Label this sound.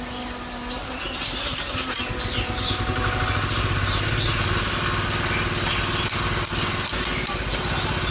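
engine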